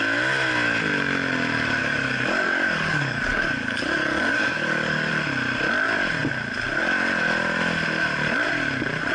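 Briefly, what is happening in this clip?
Dirt bike engine revving up and down over and over as the throttle is opened and closed.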